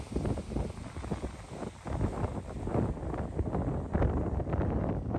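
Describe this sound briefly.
Strong wind buffeting the microphone aboard a lake passenger ship under way: a loud, uneven rumble.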